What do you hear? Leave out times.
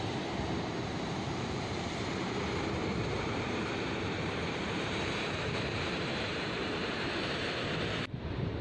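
Steady wash of ocean surf breaking against the rocky shore below, mixed with wind gusting on the microphone.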